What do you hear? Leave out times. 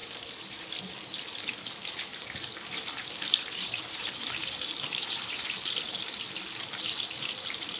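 Food frying in hot oil in a pan.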